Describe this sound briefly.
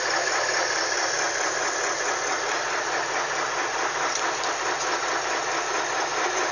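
Fuso truck's diesel engine running steadily, heard from inside the cab, with a low even throb.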